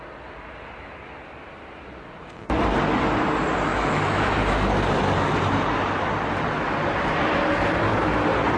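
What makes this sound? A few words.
traffic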